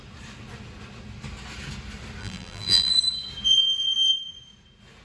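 Loaded Union Pacific ethanol tank cars rolling past with a steady low rumble, then steel wheels squealing in high, steady, piercing tones from about two and a half seconds in, the loudest part, fading out about two seconds later.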